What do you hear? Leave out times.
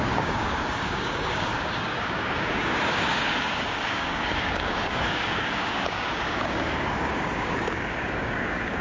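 Gusty wind buffeting the microphone over the rumble of jet airliner engines on final approach in a strong crosswind.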